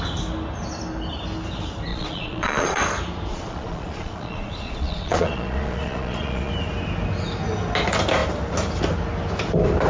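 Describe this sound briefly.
Dishes and food set down one by one on a kitchen countertop: a series of separate sharp knocks and clinks of a ceramic plate, a wire strainer and a small stainless steel bowl.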